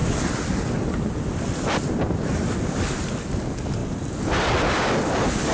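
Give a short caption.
Sea water rushing and splashing along a sailing yacht's hull as it moves through choppy water, with wind buffeting the microphone. The noise swells and eases in repeated surges.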